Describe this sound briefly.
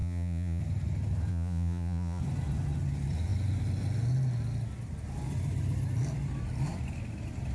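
Classic cars and hot rods crawling past one after another, their engines running low and loud.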